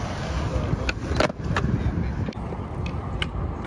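Skateboard wheels rolling over rough concrete with a steady rumble, broken by several sharp clacks of the board, the loudest about one and a half seconds in.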